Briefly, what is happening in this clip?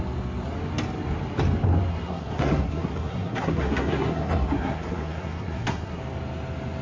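New Way rear loader garbage truck running while its hydraulic packer cycles to compact a load. The engine and hydraulics hold steady tones that step up and down in pitch as the packer moves, broken by several sharp clanks and bangs from the cart being tipped and the blade working.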